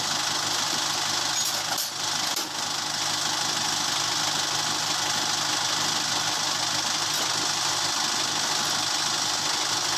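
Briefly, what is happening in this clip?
Tractor engine running steadily at an unchanging speed.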